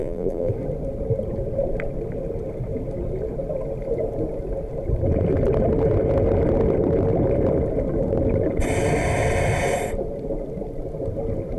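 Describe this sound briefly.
Scuba regulator breathing heard underwater through a camera housing.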